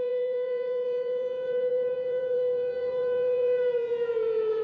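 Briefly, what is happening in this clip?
Federal Signal Thunderbolt 1000 outdoor warning siren sounding a steady alert tone, its loudness swelling and dipping as the horn rotates.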